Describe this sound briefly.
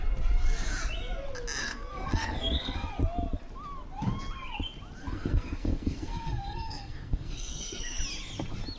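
Japanese macaques calling.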